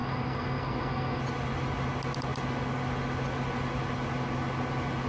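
A computer running with a steady low electrical hum and fan hiss. A little over two seconds in, four quick mouse clicks.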